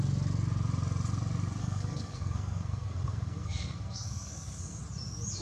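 A motor vehicle's engine drone, loudest at first and fading away. About two thirds of the way in, several short high-pitched chirps that fall in pitch.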